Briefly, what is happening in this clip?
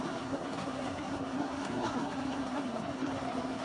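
Hard-rock ore processing machinery running. It starts as a steady motor hum while crushed rock slides along a vibrating feeder.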